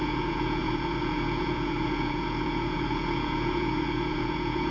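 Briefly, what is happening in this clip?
Hobby CNC lathe running at 2500 RPM while a carbide CCGT insert takes a light finishing cut on an aluminium bar at 0.002 inch per revolution. A steady machine drone with several held tones and a fast, even pulse that does not change.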